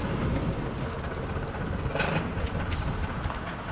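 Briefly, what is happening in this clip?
Steady low rumble of vehicle engines and traffic.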